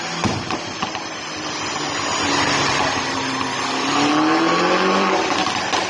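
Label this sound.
car engine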